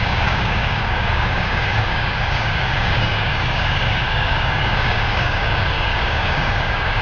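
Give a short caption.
Container freight train rolling past steadily, with a few short louder knocks.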